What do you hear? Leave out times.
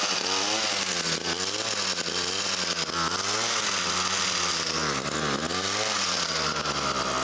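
A RYOBI petrol hedge cutter's small engine running.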